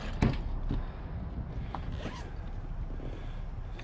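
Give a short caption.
Zipper of a soft-sided fabric suitcase being pulled open, with rustling and scattered knocks as the case is turned over and its contents are shifted.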